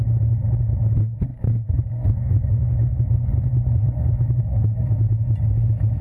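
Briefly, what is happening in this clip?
Bicycle ride on wet city streets picked up by a handlebar-mounted camera: a loud, steady low rumble of road vibration and wind.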